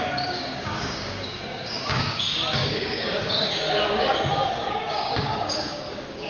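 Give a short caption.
Basketball bouncing on a hardwood gym floor during play, with players' voices echoing in a large hall.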